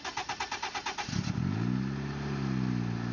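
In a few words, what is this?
car engine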